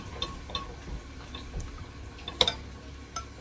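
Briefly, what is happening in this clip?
Slotted metal spatula tapping and scraping against a ceramic casserole dish as cooked spaghetti is tossed to keep the noodles from sticking. The clicks are light and irregular.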